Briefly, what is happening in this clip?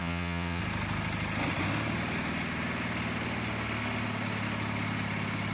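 Small air-cooled engine of a garden tractor running steadily at idle, heard up close in the engine bay.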